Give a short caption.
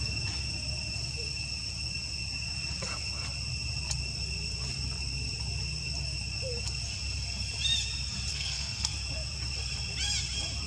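Steady, high-pitched insect chorus, a constant shrill whine held on a few pitches, over a low rumble.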